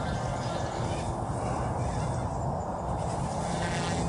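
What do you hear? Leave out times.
OMPHOBBY M1 EVO gearless electric RC helicopter in flight at a distance: its motor and rotor blades buzzing steadily.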